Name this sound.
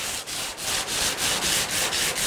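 sandpaper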